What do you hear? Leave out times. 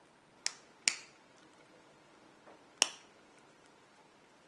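Safety eye's backing washer being pressed down onto its post.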